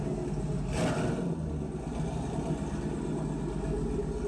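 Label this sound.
car engine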